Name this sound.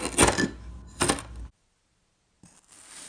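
kinetic sand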